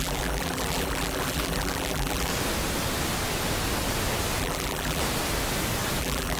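Steady hiss of TV static, like an untuned analogue television, spread evenly across all pitches at a constant level.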